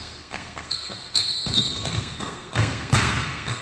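Basketball bouncing on a hardwood gym floor with a handful of irregular thuds, mixed with short high-pitched sneaker squeaks as the players cut and shuffle.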